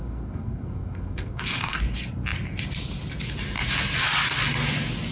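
Folded dollar-bill paper crinkling and creasing under the fingers: a few sharp crackles, then a longer rustle about four seconds in.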